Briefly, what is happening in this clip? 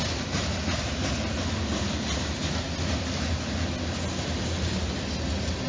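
Cars of a CSX mixed freight train (covered hoppers, tank cars and flatcars) rolling steadily past: continuous noise of steel wheels on the rails, holding level throughout.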